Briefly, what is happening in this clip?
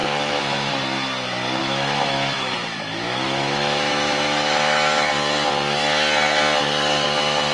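Small motorcycle engine revved hard and held at high revs with the bike standing still.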